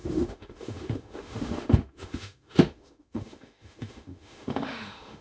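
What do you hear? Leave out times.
Products being tossed back into a cardboard subscription box: irregular knocks, clatters and rustling of packaging.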